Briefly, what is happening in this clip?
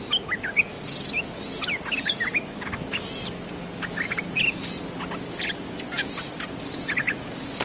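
Bulbuls calling.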